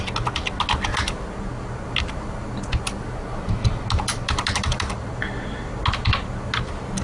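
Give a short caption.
Computer keyboard typing, quick runs of keystrokes broken by short pauses.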